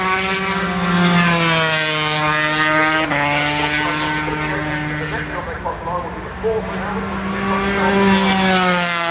Castle Donington, UK - British Motorcycle Grand Prix 2003 ... 250 ...
250cc warm up ... Starkeys ... Donington Park ... warm up and associated sounds ... Sony ECM 959 one point stereo mic to Sony Minidisk ...